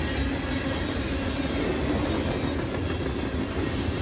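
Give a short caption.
Freight train's cars rolling past at trackside: a steady, loud rumble of steel wheels on rail with clickety-clack over the joints.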